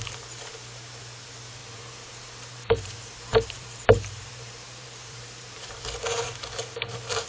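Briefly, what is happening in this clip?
Western gull pecking birdseed off a wooden railing close to the microphone: irregular sharp taps and clicks, a few louder than the rest, with scuffing in between.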